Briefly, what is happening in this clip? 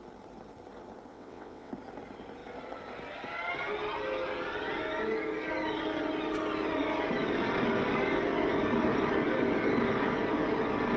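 Ominous film-score swell from a documentary soundtrack played through hall speakers.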